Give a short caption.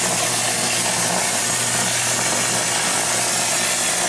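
GFRC premix spray rig running steadily: a motor's even hum over a constant hiss of air.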